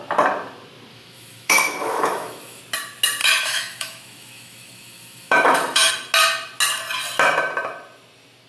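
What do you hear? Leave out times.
Metal spoon scraping and clinking against glass dishes as fruit salad is scooped from a glass baking dish and dropped into a glass jar, in repeated bursts of clatter with short pauses between scoops.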